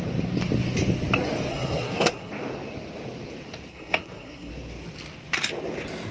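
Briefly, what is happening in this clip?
Metal clinks and knocks from a car's rear drum brake shoes and springs being worked into place by hand on the backing plate. There are a few sharp clicks.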